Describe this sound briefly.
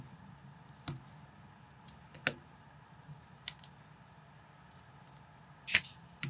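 Small plastic building bricks being handled and pressed together.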